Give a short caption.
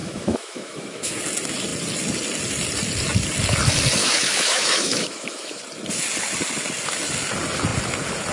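Liquid sizzling and bubbling in a large metal kadhai over the heat.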